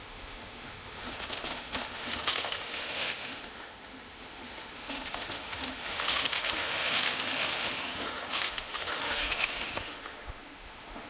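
Mountain bikes riding past close by on dry, sandy dirt: knobby tyres crunching over grit, with metallic rattles and clicks from the bikes. It comes in two waves, the louder one from about four and a half to nine and a half seconds in as a group of riders goes by.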